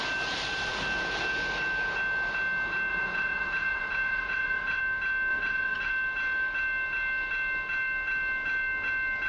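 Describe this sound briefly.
Railway level crossing warning bell ringing steadily with rapid, even strokes, warning of an approaching train.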